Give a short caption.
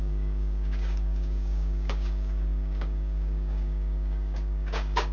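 Steady low electrical hum, with scattered clicks and knocks from rummaging through drawers and storage boxes.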